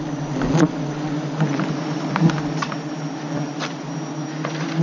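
Swarm of wild honeybees buzzing around their open comb with a steady, droning hum. A few short knocks and clicks of handling come through it, the sharpest about a second in.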